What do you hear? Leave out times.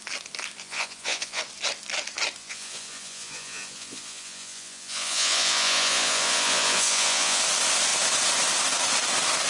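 A hand grinder is twisted in quick, even strokes, grinding rock salt over the pan.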